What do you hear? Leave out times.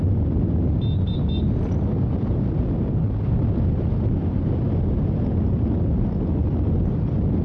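Wind buffeting the microphone on a moving motorbike, with the engine and road noise running steadily underneath.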